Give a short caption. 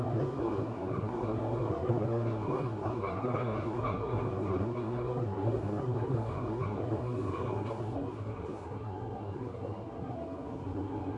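Yokohama Municipal Subway 3000A train with Mitsubishi GTO-VVVF inverter drive, heard from inside the car while running: a steady rumble of wheels on rail.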